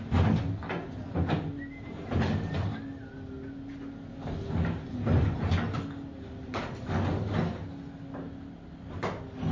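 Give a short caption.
Case SR220 skid steer loader's diesel engine running steadily, with repeated knocks, clatters and scrapes as broken brick pavers and rubble are dug and pushed.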